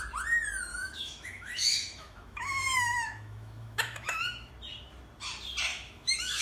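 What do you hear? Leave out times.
Alexandrine parakeet calling in a long, irregular string of whistles, chirps and squawks, many of them whistled notes that slide downward, with short pauses between.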